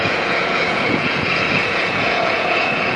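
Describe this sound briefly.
Steady mechanical drone of large marine diesel engines, with a high whine running through it.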